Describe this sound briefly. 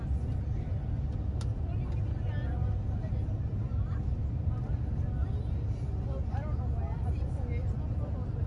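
Steady low rumble of a moving vehicle heard from inside the cabin, with faint voices talking in the background.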